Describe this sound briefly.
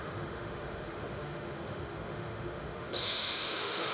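Bead-blasting cabinet gun spraying compressed air and blast media onto an aluminium carburettor riser.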